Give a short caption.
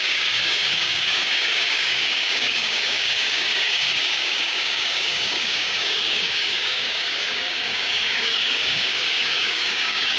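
Rain falling steadily on wet pavement, a constant hiss.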